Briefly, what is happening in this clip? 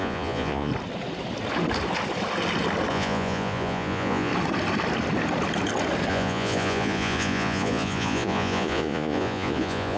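Wind on the microphone and small waves lapping at a rocky shore.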